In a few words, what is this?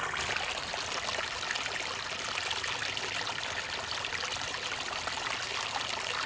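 spring water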